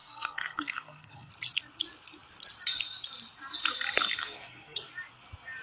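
Irregular wet squelches, clicks and drips, with a brief steady high whine a little past the middle.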